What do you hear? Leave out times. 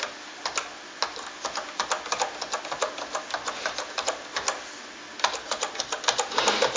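Typing on the keyboard of a SunRace HyperBook 1000 laptop.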